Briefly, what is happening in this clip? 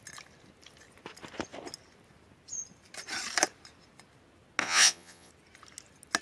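Water poured from a steel tumbler into a steel pan of curry.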